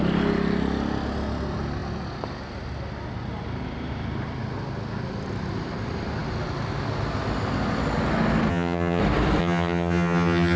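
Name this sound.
traffic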